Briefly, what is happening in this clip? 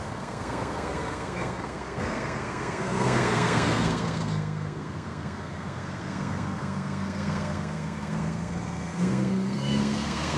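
Busy road traffic.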